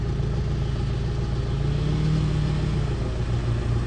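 Off-road SUV engine running steadily at low revs, its pitch rising a little about two seconds in and then easing back down.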